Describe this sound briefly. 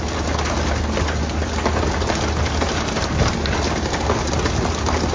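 Fishing boat's engine running steadily, with a continuous hiss of rushing or spraying water over it.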